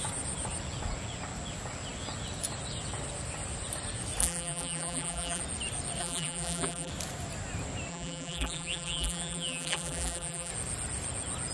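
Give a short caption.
Outdoor rice-field ambience.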